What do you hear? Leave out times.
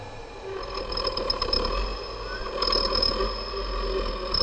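Daxophones, bowed wooden-tongue friction instruments, sounding as an installation's soundscape: several thin high tones held steady.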